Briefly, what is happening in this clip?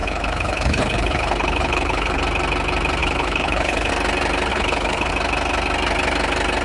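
Tata LPT 407 truck's diesel engine idling steadily.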